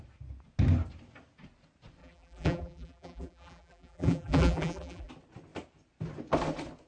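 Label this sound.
door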